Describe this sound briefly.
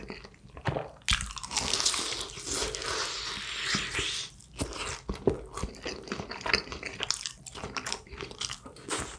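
Biting and crunching into crisp honey-glazed Kyochon Honey Combo fried chicken, with chewing.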